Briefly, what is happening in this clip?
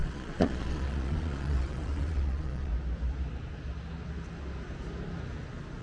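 Cars passing in street traffic.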